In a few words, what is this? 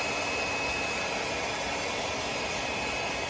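leaf blower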